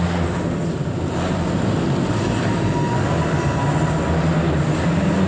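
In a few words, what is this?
dirt bike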